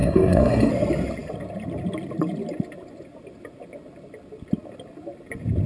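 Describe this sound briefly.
Scuba diver breathing through a regulator, heard underwater.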